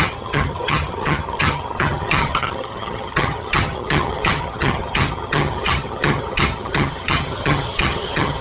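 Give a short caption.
Hand-forging a red-hot talwar blade on an anvil.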